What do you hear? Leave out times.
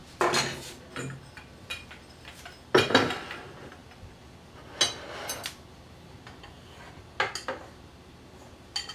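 Glazed stoneware pottery clinking and knocking as pieces are picked up and set down on wooden shelves and against one another. About a dozen short knocks come at irregular intervals, a few of them sharper and louder than the rest.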